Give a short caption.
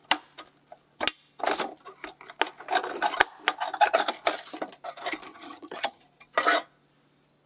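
A metal screwdriver and pick clicking, scraping and prying at the small screws, bushings and metal plates of an old wooden carpet sweeper during disassembly.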